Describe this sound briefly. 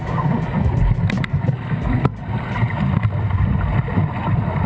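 Water rushing and splashing along the hull of a Nacra 20 racing catamaran under sail, over a low rumble of wind on the microphone.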